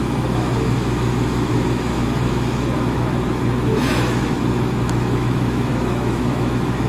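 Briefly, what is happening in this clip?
An engine running steadily with a low drone over a hiss of outdoor noise.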